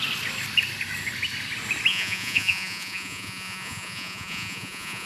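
A quick run of short, high chirping calls in the first three seconds, drifting slightly down in pitch, over a steady low outdoor rumble.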